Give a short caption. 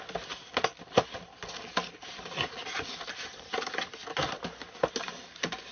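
Cardboard box and clear plastic tray of an action figure package being handled.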